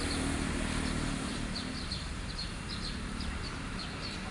Wenchang Park - Hot noon
Hot noon, in the Park, Sony PCM D50 + Soundman OKM II